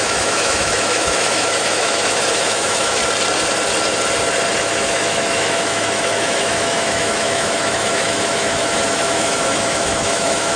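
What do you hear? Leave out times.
Helicopter in flight heard from on board: steady turbine whine and rotor noise.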